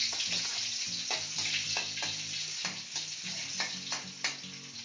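Sliced onion dropped into hot cooking oil in a steel wok, starting to sizzle all at once, with a metal spatula scraping and clicking against the wok as the onion is stirred.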